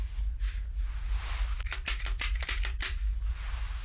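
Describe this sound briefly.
Gloved hands handling an unloaded fifth-generation Glock 19 pistol: soft rubbing swishes between sharp metallic clicks of its parts.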